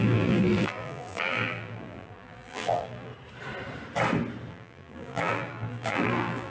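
Chef's knife slicing a red onion on a wooden cutting board: the blade knocks on the board about once a second, in an uneven rhythm.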